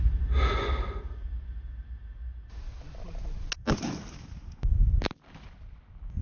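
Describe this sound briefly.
Rifle shots.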